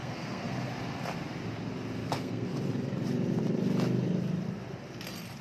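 A motor vehicle's engine passing by, growing louder to a peak about three and a half seconds in, then fading. Over it come a few sharp crackles of plastic bubble wrap being handled.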